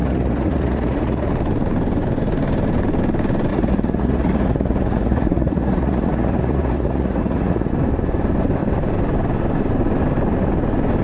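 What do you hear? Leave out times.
Helicopter in flight heard from inside its cabin: a loud, steady din of rotor and engine with a faint high whine over it.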